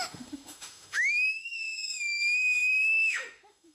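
A toddler's high-pitched scream, one long steady shriek of about two seconds that starts a little over a second in, after a moment of laughter. It is really noisy.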